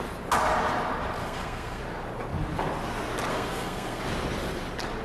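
Ice hockey play close to the goal in an indoor rink: a loud, sharp crack about half a second in that rings through the arena, followed by a few lighter knocks over a steady rink background.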